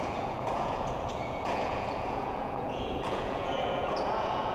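A badminton doubles rally: sharp racket-on-shuttle hits about once a second, with a short shoe squeak near the end.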